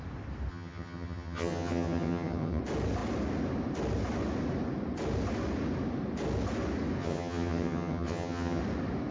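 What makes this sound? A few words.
rifle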